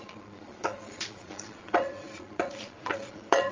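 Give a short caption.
A wooden spatula knocking against the sides of a stainless steel pot while stirring thick milk and rice pudding, about nine irregular knocks, each leaving a short metallic ring from the pot.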